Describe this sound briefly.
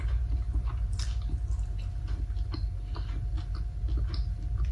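Close-up chewing and biting of food, irregular small crunches and clicks, over a faint steady hum.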